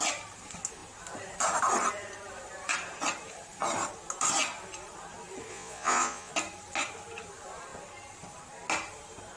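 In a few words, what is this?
spatula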